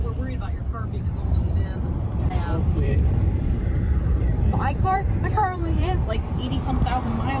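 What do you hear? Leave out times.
Insects trilling in two steady high tones against a quiet background.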